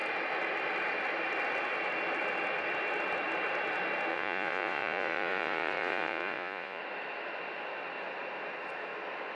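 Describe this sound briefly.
Boeing 737-800's CFM56-7B jet engines idling while the aircraft stands on the apron: a steady, loud whine with high tones over a dense rush.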